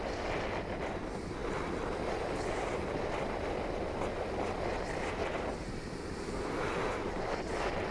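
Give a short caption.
Steady rush of wind and road noise from a moving motorbike.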